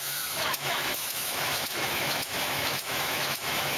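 Automatic cold-cut T-shirt bag-making machine running: a steady hiss with a sharp, regular clack about twice a second as it cycles.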